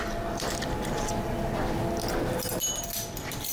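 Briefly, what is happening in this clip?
Small kitchenware clinks and clicks: a ring of metal measuring spoons jangling and tapping against a jar and a bowl as sugar and salt are measured out.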